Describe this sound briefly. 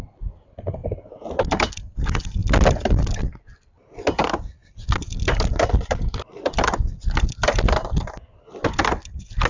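Skateboard rolling on a wooden quarter pipe, with many sharp cracks and slaps of the board and wheels hitting the ramp during repeated blunt kickflip attempts, in short clips that cut off abruptly one after another.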